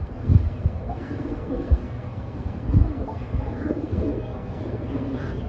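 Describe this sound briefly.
Domestic pigeons cooing again and again in short low coos, with a few low thumps in between.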